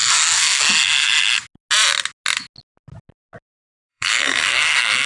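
Fishing reel paying out line with a rapid ratcheting buzz as a hooked sturgeon runs. It goes in two spells of a second or more, with two short bursts and a pause between them.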